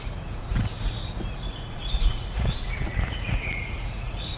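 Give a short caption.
A chorus of wild songbirds singing, with scattered light taps.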